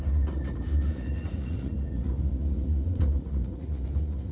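Museum tram running on rails: a steady low rumble with scattered clicks and knocks, and a faint thin whine during the first two seconds.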